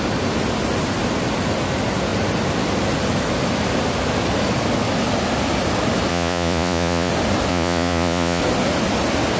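Small waterfall cascading over rocks: a steady rush of falling water.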